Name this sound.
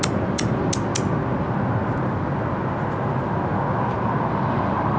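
road traffic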